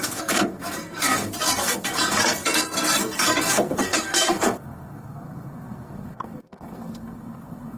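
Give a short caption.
Ash being cleared from a steam traction engine's firebox: rapid, loud metallic scraping and clinking of a tool on the grate's firebars.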